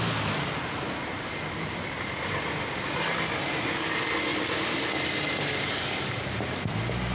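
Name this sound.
road traffic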